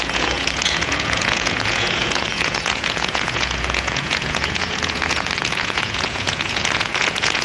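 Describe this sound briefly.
Steady rain falling on wet pavement.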